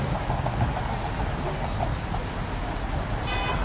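Steady street traffic noise at a busy city intersection: a continuous rumble of passing vehicles, with a brief high-pitched tone near the end.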